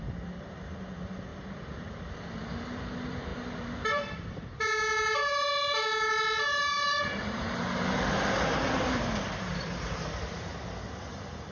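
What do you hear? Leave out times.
Fire engine's engine running as it pulls out.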